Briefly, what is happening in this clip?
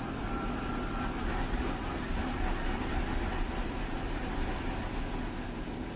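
Heavy truck engine running with a steady deep drone, heard from inside a truck cab.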